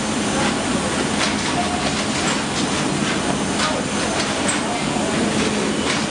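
Samsung pick-and-place machine running, placing components: a steady machine hum with sharp mechanical clicks coming a few times a second at uneven spacing.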